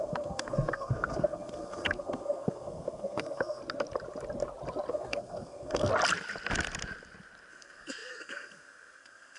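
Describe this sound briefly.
Capsized kayak in whitewater: muffled churning and bubbling of the rapid, heard through the underwater deck-mounted camera.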